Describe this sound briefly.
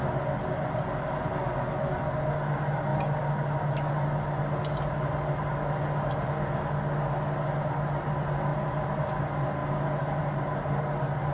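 Steady mechanical hum and drone of running kitchen equipment at a wok range, with a few faint metallic clicks of steel tongs on a perforated steel skimmer.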